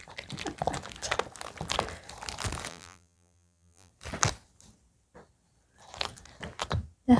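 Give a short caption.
A Maltese dog chewing crunchy napa-cabbage kimchi in quiet, irregular bursts with short pauses. Now and then a plastic food glove crinkles.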